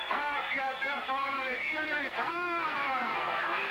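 A man's fast Spanish radio football commentary running without a break, over a faint steady low hum from the old recording.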